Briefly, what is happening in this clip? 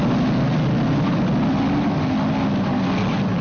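Car engine running at low speed, its note rising and falling with the throttle, growing gradually fainter as the car moves away.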